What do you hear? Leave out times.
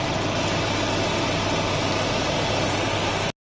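Steady hum and even rushing noise of a kitchen extractor fan running over a pan on a gas hob.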